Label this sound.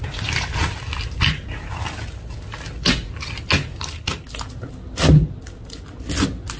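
slime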